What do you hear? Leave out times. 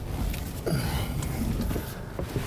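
Lexus GX 460's V8 engine pulling in reverse while the tyres churn and slip through deep snow. There is a steady low rumble with scattered knocks and thuds as snow and ice are flung against the wheel and body.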